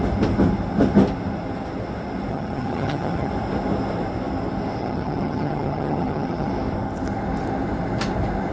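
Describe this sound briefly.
Electric train on the metre-gauge Bernina line running steadily along the track, heard from the cab: a continuous rumble of wheels on rails with a few sharp clicks.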